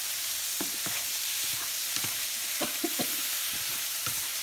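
Goat brain, onions and green chillies frying in coconut oil in a nonstick pan: a steady sizzle, with a wooden spatula knocking and scraping on the pan at irregular moments as the mix is stirred.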